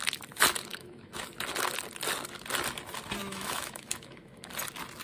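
Clear plastic packaging crinkling and crackling irregularly as hands squeeze and handle a homemade squishy inside it, with one sharper crackle just under half a second in.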